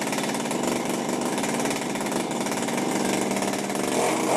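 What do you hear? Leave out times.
Shindaiwa power broom's small two-stroke engine idling steadily.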